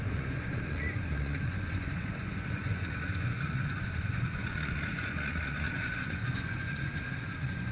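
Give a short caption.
Distant pickup truck engines running steadily as a low rumble.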